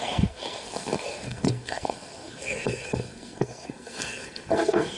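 Scattered handling knocks and clicks, about half a dozen, as a handheld phone is carried and jostled, with breathy puffs and faint vocal sounds between them: a boy breathing hard after eating very hot chips.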